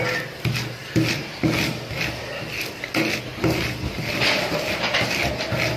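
Flat metal spatula scraping and smoothing thin ice cream mix across a frosted cold plate for rolled ice cream, in repeated short strokes about twice a second, with one sharper knock about three seconds in.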